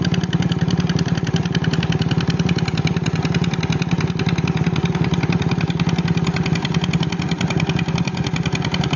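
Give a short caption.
Engine of a two-wheel hand tractor running steadily under load as its cage wheels drag a levelling board through flooded paddy mud.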